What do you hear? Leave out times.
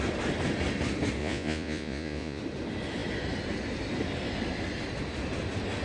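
Freight train's cars rolling past close by: a steady rumble of steel wheels on rail, with clicks and clacks as the wheels cross rail joints.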